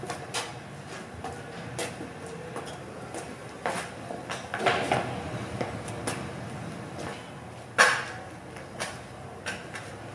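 Footsteps on a concrete floor heard as scattered irregular clicks and knocks, with one louder, sharper knock about seven and a half seconds in.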